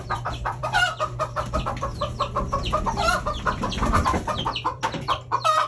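Chickens clucking rapidly and without a break, a dense run of short calls, several a second, some falling in pitch, with a few louder squawks among them.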